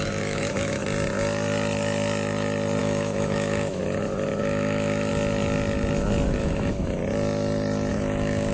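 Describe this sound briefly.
Small two-stroke brushcutter engine with a straight-through exhaust, driving a homemade go-kart.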